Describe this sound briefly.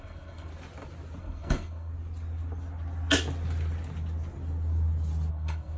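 Cupboard and fridge doors in a caravan being opened and shut: a few sharp knocks and clicks.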